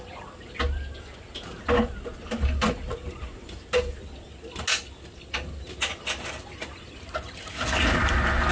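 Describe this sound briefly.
A few sharp knocks and clicks.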